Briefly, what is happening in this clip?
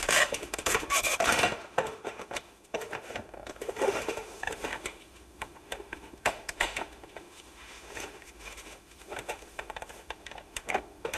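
Plastic clips on a Honda Civic fuel pump module housing being pried apart with a metal pick: scattered small clicks and scrapes.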